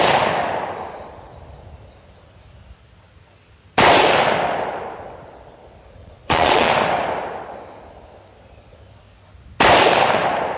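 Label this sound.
pistol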